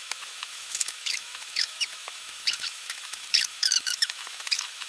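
Paper and card rustling and crinkling in quick irregular bursts as a subscription box's inserts and cards are sorted through by hand.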